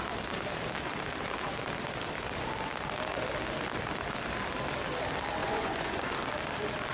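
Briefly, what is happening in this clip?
Steady rain falling on tree leaves, with many scattered sharp drop ticks.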